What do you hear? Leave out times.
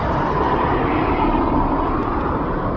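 A car driving along a flooded road, its tyres swishing through standing floodwater.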